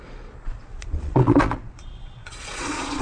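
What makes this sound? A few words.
pouring water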